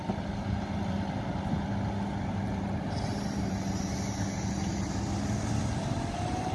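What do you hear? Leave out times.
John Deere tractor's engine working steadily under load as it pulls a multi-furrow reversible plough through stubble, passing close by.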